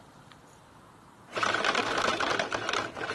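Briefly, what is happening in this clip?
A scale RC car heard from its onboard camera.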